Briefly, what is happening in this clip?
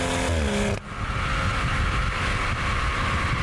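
BMW M140i's turbocharged straight-six through an Akrapovic Evolution Line exhaust with no petrol particulate filter, heard at the tailpipe while driving.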